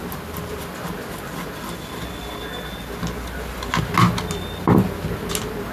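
Screwdriver driving the screws that hold the small motor in an electric citrus juicer's plastic housing: faint ticks and scraping, then two sharp knocks less than a second apart about two-thirds of the way in, the first louder.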